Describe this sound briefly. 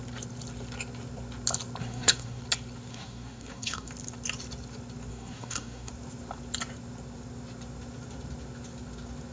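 Close-miked chewing and biting on grilled chicken skewers, with scattered short smacks and clicks.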